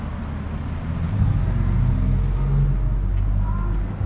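Street traffic: a road vehicle's low engine rumble that swells about one and a half seconds in and stays steady.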